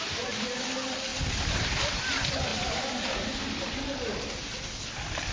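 Cyclo-cross bike tyres running through loose sand as riders pass close by, under faint background voices. A low, uneven rumble comes in about a second in.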